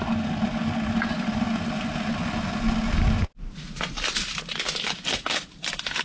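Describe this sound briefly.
Camp cookware being handled: short separate clinks and clatters of a pan and utensils.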